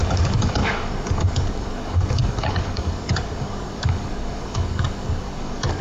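Typing on a computer keyboard: light, irregular keystrokes.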